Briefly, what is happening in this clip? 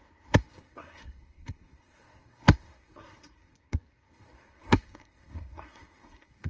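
Long-handled digging hoe chopping into soil at the base of a spring bamboo shoot to dig it out: about nine sharp, irregularly spaced strikes, with soil and leaf litter rustling between.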